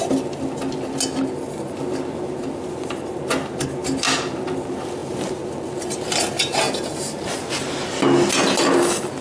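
Lambretta engine's head cowl being worked off by hand: scattered small clicks and taps, with a louder clatter a little before the end as the cowl comes free.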